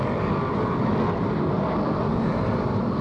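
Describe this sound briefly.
V8 engines of BriSCA F1 stock cars running at race speed, a loud, steady drone of several cars on track together.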